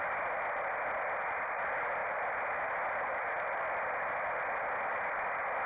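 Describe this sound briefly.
Electric motor and propeller of a mini Popwing flying wing in flight, with wind rush, heard through the Foxeer Arrow camera's onboard microphone over the analog video link: a steady, narrow-band hissing rush that does not change.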